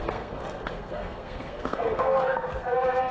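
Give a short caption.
Pickleball rally: intermittent sharp pops of paddles striking a plastic ball, over voices talking throughout.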